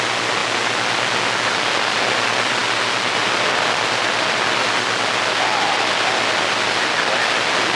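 CB radio receiver on channel 28 hissing with steady static on an open channel, with no station transmitting.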